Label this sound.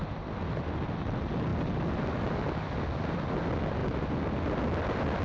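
wind noise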